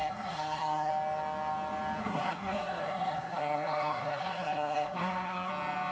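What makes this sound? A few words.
truck horn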